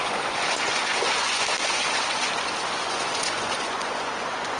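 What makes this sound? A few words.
floodwater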